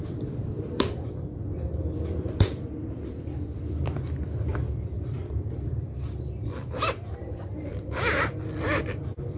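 Two sharp metallic clicks from the diary's metal ring-binder rings, then the zipper of the fabric diary cover being pulled closed in three short runs near the end.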